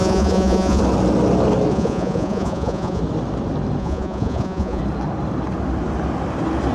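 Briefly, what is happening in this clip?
Street traffic.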